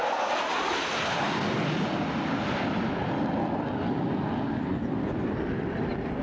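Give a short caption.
F-14A Tomcat's Pratt & Whitney TF30 turbofan jet running at takeoff power as the jet climbs out low.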